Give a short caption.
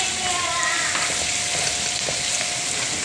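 Onions and curry leaves sizzling in hot oil in a metal wok, stirred with a wooden spatula that scrapes and clicks against the pan.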